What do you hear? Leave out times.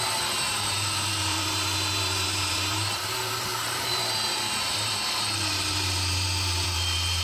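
Cordless 20 V brushless angle grinder running under load from a wooden block pressed against its spinning flange. Its pitch sags and recovers several times.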